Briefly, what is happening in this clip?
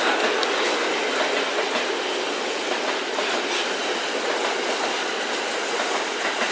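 Electric-hauled container freight train passing close by.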